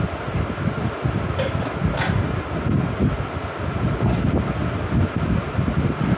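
Steady whir of a fan with a low, fluttering rumble, and one sharp click about two seconds in.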